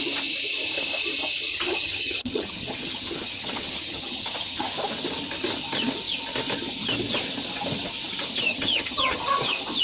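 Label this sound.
bamboo strips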